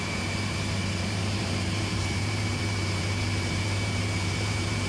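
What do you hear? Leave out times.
Steady low mechanical hum with a faint, thin high-pitched whine above it, unchanging throughout.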